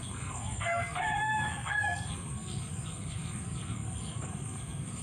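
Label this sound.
rooster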